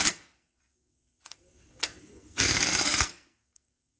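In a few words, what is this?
impact wrench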